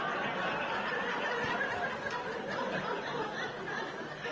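An audience laughing and chuckling, the laughter dying away slowly.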